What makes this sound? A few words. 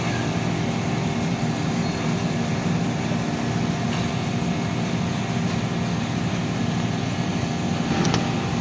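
diesel locomotive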